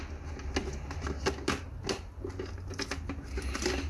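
Irregular small clicks and knocks of a coiled power cable and air hose being pushed into the storage compartment of a 70mai portable air compressor's plastic case, over a low steady hum.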